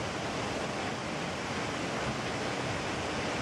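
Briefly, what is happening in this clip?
A tall waterfall with a drop of about 125 metres, a steady, unbroken rush of falling water that stays at the same level throughout.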